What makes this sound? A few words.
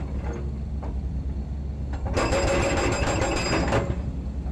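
hydraulic breaker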